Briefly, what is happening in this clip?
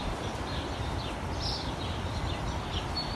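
Wind blowing on the microphone as a low, steady noise, with faint, scattered bird chirps in the background.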